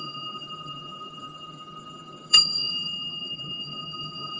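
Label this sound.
bell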